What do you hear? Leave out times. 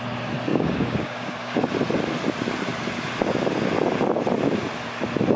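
Motorboat engine running as the boat speeds along the river, a steady drone.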